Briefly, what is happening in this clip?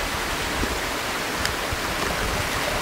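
Akita puppy rooting about in a snowy hollow under a bank.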